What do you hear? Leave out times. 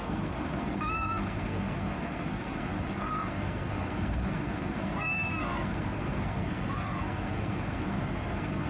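Very young kitten mewing over and over.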